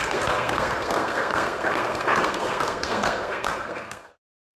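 Audience applauding, a dense patter of many hands clapping that cuts off abruptly a little over four seconds in.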